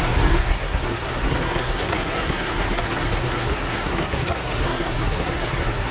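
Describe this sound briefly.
Heavy rain falling steadily on the roof and windows of a moving car, with the hiss of tyres on the flooded road.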